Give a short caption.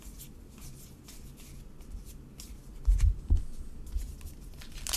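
Baseball trading cards being handled and slid across one another, in a few bursts of dry papery swishing with small clicks between them.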